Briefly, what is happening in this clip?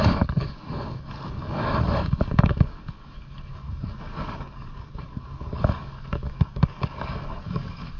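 Wind rumbling on the microphone, with irregular bumps and rustles from the phone being handled and moved about.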